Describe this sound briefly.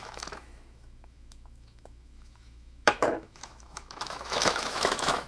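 Shipping envelope being slit with a knife and torn open by hand: two spells of rustling, crinkling and tearing.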